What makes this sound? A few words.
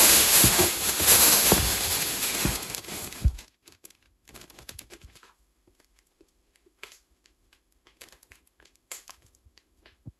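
pad handling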